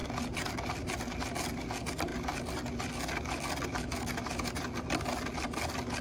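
Wooden spoon stirring a baking soda and water mixture in a clear plastic cup, with a steady run of light scrapes and ticks against the cup.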